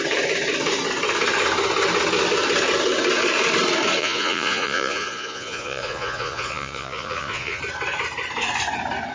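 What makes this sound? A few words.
tractor engine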